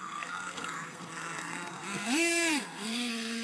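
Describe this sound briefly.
HPI Savage X 4.6 RC monster truck's small two-stroke nitro engine revving up and down under throttle with a high buzzing note.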